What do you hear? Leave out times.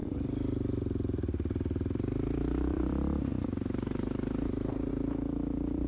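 Honda XR650L's single-cylinder four-stroke engine breathing through a Big Gun slip-on exhaust, running under load while riding a dirt trail.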